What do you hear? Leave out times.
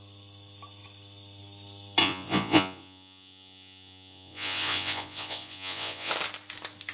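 Steady electrical hum underneath.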